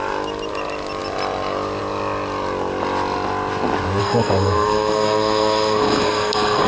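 Two-stroke 45cc Husqvarna chainsaw engine driving an RC plane in flight, heard from the ground: a steady engine drone whose pitch drifts up and down as the plane flies around, growing louder in the second half.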